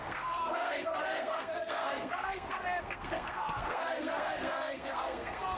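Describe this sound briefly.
A large crowd of protest marchers shouting slogans together, many voices overlapping without pause.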